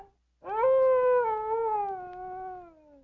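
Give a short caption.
Dog vocalizations.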